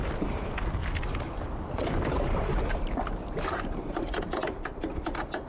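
Wind rumbling on the microphone, with a quick run of sharp clicks and knocks over the last two seconds as the rider climbs from the dock onto the jet ski, its engine not yet running.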